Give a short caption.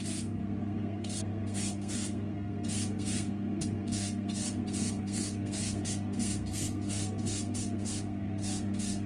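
Airbrush spraying clear coat in many short bursts of hiss, a few held longer, over a steady low hum.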